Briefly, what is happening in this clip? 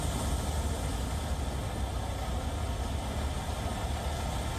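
Steady low rumble of idling semi-truck diesel engines.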